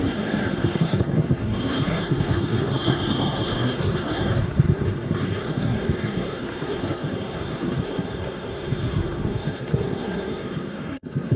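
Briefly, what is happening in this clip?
Motor-driven wire-wheel brush spinning against a Honda 70 motorcycle engine's aluminium crankcase, scrubbing off old paint and rust: a steady whirring scrape.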